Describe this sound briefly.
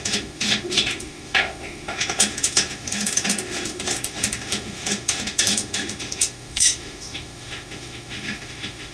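Socket ratchet clicking in long, rapid runs as a 13 mm socket on an extension backs out a hollow center-support bolt from an E4OD/4R100 transmission case.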